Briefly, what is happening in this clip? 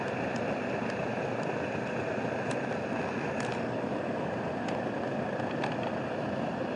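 A Boeing B-29 Superfortress's four Wright R-3350 radial engines running steadily at idle on the ground, a loud, continuous drone.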